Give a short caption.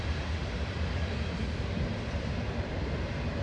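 Freight train cars rolling past close by: a steady rumble of steel wheels on rail with some clatter.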